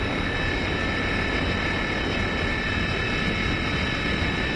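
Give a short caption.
Slow Stick RC plane's electric motor and propeller running at full throttle in a steady climb, heard from a camera mounted on the plane: a steady high whine of several tones over a steady rushing noise.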